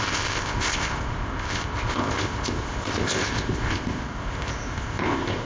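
Dry and green banana leaves rustling as they are pressed down into a cardboard box, then the cardboard flaps folded shut with a few scattered taps. A sharp clack with a brief metallic ring comes about four and a half seconds in, as a metal cleaver is set down on the lid.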